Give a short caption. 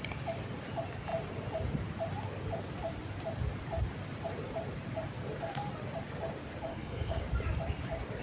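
Insects droning steadily at a high pitch.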